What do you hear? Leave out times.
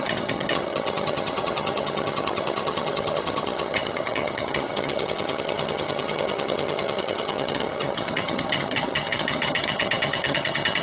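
Floppy disk drive stepper motors of a homemade mini CNC pen plotter stepping as it draws. Rapid ticking in short runs.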